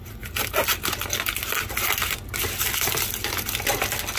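Grey plastic poly mailer crinkling and rustling as scissors cut it open and hands pull it apart: a dense run of crackles starting about half a second in, with a brief pause about halfway.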